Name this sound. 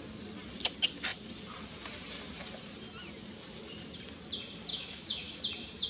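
bird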